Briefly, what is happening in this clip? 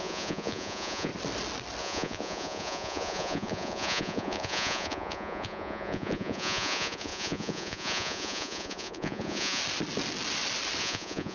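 Fireworks cake (CGFP-567 battery) firing shot after shot. A few single reports come first.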